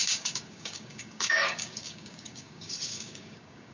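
Retractable tape measure being handled: a quick run of clicks and rattles as the blade is pulled out, another click a second or so later, and a short rustle as it is wrapped around the waist.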